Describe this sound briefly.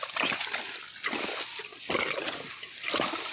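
Splashing and rustling in a shallow, grassy ditch of water.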